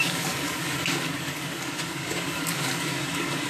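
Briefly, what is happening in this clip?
Spatula stirring a watery curry gravy in a metal kadhai.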